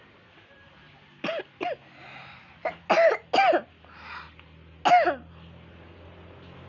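A run of about six short, high-pitched vocal cries, each bending down in pitch, coming in a cluster over a few seconds, with the loudest near the middle and one more a little later.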